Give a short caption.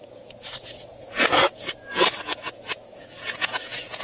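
Hands handling small plastic slime containers and bottles: scattered sharp clicks and taps with short crinkly, rustling scrapes.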